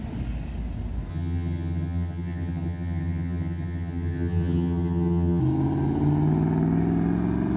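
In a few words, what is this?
train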